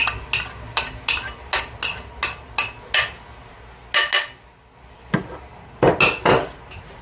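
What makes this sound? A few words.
spoon and dish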